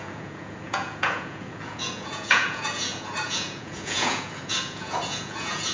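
Metal kitchen utensils clinking and scraping against pots and pans, including a spoon stirring in a cooking pot. There are several short, sharp knocks: about a second in, near the middle, and again about four seconds in.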